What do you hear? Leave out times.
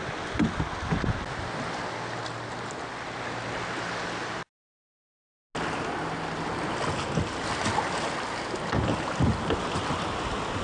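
Sea water sloshing and lapping against rocks and a small boat, with a few sharp knocks.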